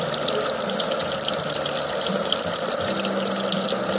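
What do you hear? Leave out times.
Steady splashing and pattering of falling water, thick with fine drips, with a faint low hum underneath that shifts pitch now and then.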